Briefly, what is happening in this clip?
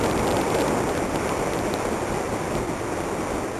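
Wind rushing over a motorcycle-mounted camera's microphone at road speed, with the motorcycle's engine running underneath.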